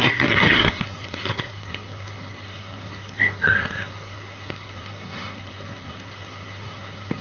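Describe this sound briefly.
A few short whistled notes.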